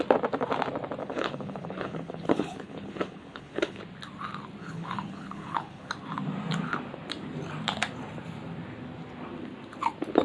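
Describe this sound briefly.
Pieces of baked clay ('clay chips') being bitten and chewed.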